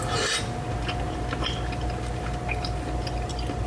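A person faintly chewing a mouthful of hot beef chili, with a short hiss about half a second in and small wet clicks after it, over a faint steady hum.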